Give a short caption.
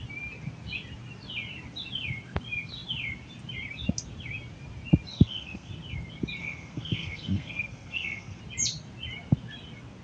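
Small birds chirping, a continuous chatter of short, quick high chirps over faint outdoor background noise.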